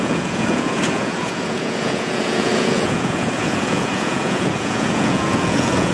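Tractor engine running steadily, a loud, even noise with no breaks.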